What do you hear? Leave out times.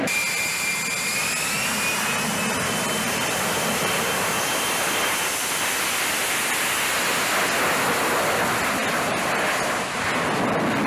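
F-35B Lightning II's Pratt & Whitney F135 jet engine running on a ship's flight deck.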